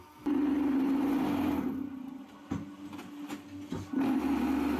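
Concrete block making machine's vibrators running under the mould: a loud buzzing rattle that starts suddenly about half a second in, drops back twice in the middle and comes back strong near the end.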